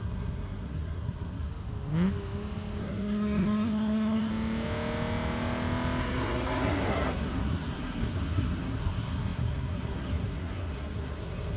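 BMW E36 M3 straight-six engine through a Supersprint street exhaust with the catalytic converter removed. A quick rev blip comes about one and a half seconds in, then the car accelerates with the revs climbing steadily and louder for about five seconds. Then the throttle is lifted and the revs fall slowly as the car coasts.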